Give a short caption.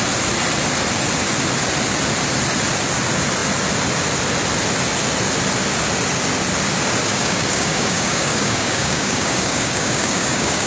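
Waterfall in heavy flood.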